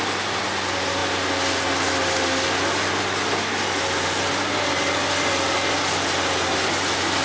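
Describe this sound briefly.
Caterpillar 385C excavator's diesel engine running steadily under load through a swing, dig and dump cycle. A faint high whine rises and falls several times as the machine swings and works its boom.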